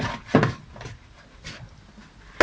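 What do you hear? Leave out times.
Hands patting and pressing buttered dough on a metal baking tray.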